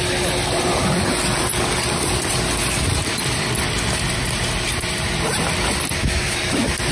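Rustling and scuffing of handling noise as a fabric backpack is opened and rummaged through on dry leaves and twigs, with a few short knocks, the loudest a little past five and a half seconds in, over a faint steady hum.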